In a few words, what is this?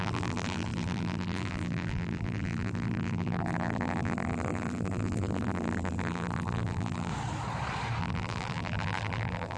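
engine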